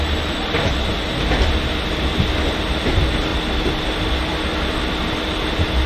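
Electric suburban local train running at speed, heard from aboard at an open doorway: a steady rumble and rush of wheels on rails, with a few sharp clicks as the wheels pass rail joints.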